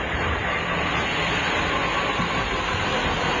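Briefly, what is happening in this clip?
Manyosen streetcar approaching along its track, its running noise mixed into a steady rush of wind on the microphone.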